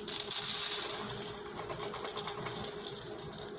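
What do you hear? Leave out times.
Dry rice grains pouring from a plastic bag into a cup.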